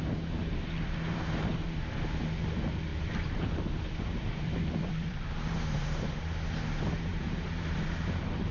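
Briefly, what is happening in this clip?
Off-road 4x4's engine running steadily at low speed, an even low hum under rough wind and tyre noise on the microphone.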